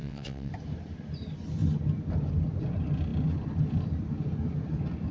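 Car engine and tyre noise heard from inside the moving car while it drives slowly; the low engine hum grows louder about one and a half seconds in.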